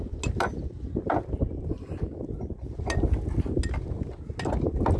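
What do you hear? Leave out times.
Hand work on timber planks and concrete blocks: a string of sharp, irregular knocks and taps, with wind rumbling on the microphone.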